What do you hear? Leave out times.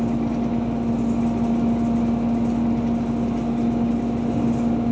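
A car driving at a steady cruising speed: a continuous drone of engine and tyre-on-road noise with a steady low hum.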